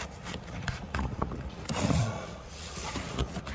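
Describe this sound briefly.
Close handling noise as rubber vacuum hoses are worked back onto their engine fittings: scattered clicks and rubbing over a continuous low rumble.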